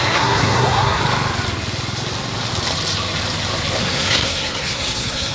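Bajaj auto-rickshaw's small single-cylinder engine running with an even, fast putter as it drives slowly past close by.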